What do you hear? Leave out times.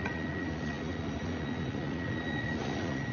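Steady drone of workshop machinery running, with a constant high-pitched whine over a low hum.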